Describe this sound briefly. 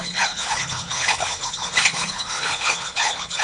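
Steel wire scraping and rubbing against a small bolted steel-plate jig as it is bent into an eel hook with pliers, in dense small scrapes and clicks. A faint high whine runs underneath.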